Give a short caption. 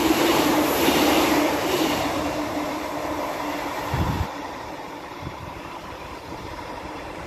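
British Rail Class 150 Sprinter diesel multiple unit running along the platform. Its engine and wheels build to a peak.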